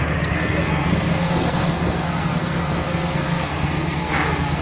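John Deere 200 excavator's diesel engine running steadily.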